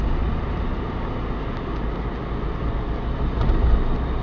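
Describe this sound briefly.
Steady low rumble of a car's engine and tyres on the road, heard from inside the moving car's cabin, with a few louder swells along the way.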